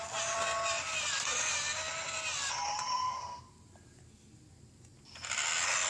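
Battery-powered LEGO Duplo toy train engines running, a motor whir with pitched tones over it and a click about a second in. It stops about three seconds in and starts again about five seconds in as the second engine rolls up.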